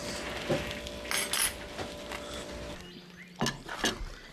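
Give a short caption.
Metal fork clinking against a plate as fried fish are lifted and moved, over a steady hum.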